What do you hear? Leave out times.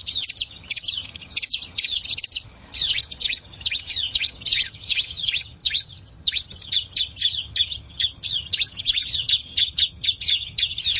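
Bar-winged prinia (ciblek) singing.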